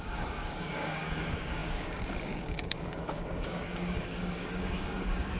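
Steady rushing wind and tyre noise from a bicycle riding on asphalt, with a steady low engine hum from a nearby motor vehicle setting in about half a second in. A few short sharp clicks about two and a half seconds in.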